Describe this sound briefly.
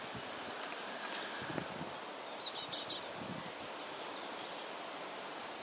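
A cricket-type insect chirping.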